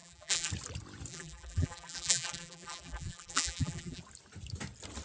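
A small fishing boat rocking on the sea, water slapping against the hull. Wind buffets the microphone in irregular gusts, with a few sharp knocks and splashes.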